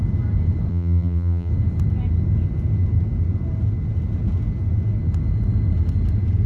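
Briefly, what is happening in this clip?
Boeing 737 jet engines heard from inside the passenger cabin as the airliner taxis onto the runway and begins its takeoff roll.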